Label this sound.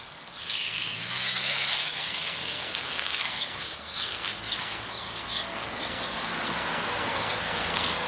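garden hose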